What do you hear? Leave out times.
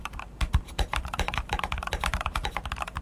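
Rapid, continuous typing on a Keychron V1 mechanical keyboard with lubed Jwick Black linear switches and Akko ASA keycaps: a dense stream of keystroke clacks.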